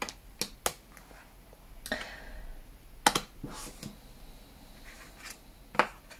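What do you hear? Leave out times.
Tarot cards being handled and laid on a table: a few light clicks and taps as cards are set down, with brief soft rustles of cards sliding, between stretches of near silence.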